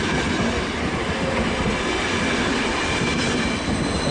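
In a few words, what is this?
train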